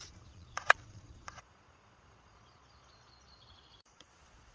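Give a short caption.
Knife chopping on a small chopping board.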